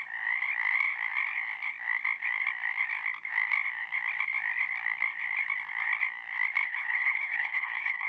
Lone Pine, CA, USA - Frogs on Owen's River Bank
Metabolic Studio Sonic Division Archives:
Recording of Frogs taken at midnight on Owen's River Bank. Recorded on Zoom H4N